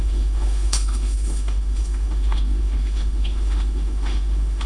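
A person chewing a mouthful of breaded chicken with the mouth closed, close to the microphone: faint, irregular soft wet clicks. A steady low electrical hum lies underneath.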